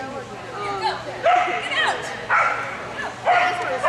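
Corgi barking several times in quick, sharp yips about a second apart while running an agility course, starting about one and a half seconds in.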